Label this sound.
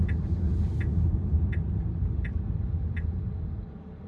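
car interior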